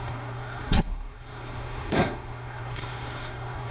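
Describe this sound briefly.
Sharp clicks and light rattles of a dog's collar and harness hardware being handled at her neck.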